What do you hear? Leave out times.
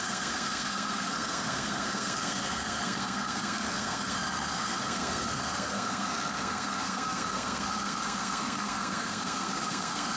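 LNER K1 steam locomotive 62005 standing ready to depart, its steam hissing steadily.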